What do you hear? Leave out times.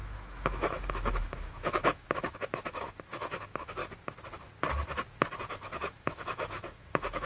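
Pencil and pen tips scratching across drawing paper in quick, repeated strokes.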